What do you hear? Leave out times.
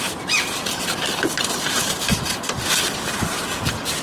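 Ribbed serpentine (auxiliary drive) belt being worked back onto the engine's pulleys by hand: rubbing and scraping of rubber on metal with scattered light clicks and a few dull knocks.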